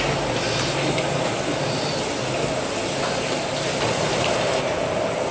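Steady roar of a commercial kitchen's gas wok burner under prawns cooking in chili and tomato sauce, with a few faint clicks.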